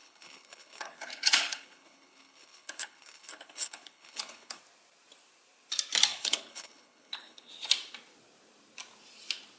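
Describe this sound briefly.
Plastic building bricks and gear parts clicking and knocking irregularly as they are pressed and fitted together by hand.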